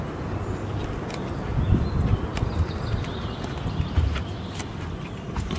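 Footsteps on sandy ground with handling noise from a handheld camera: scattered light clicks and soft low thumps, with a faint high wavering tone in the background from about one and a half seconds in.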